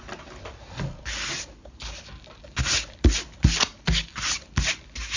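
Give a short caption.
Fingers rubbing dried masking fluid off watercolour paper, lifting it from the painted surface.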